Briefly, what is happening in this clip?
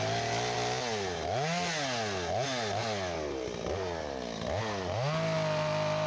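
Gas chainsaw cutting into a log.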